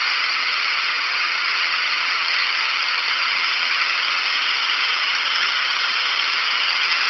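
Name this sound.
stream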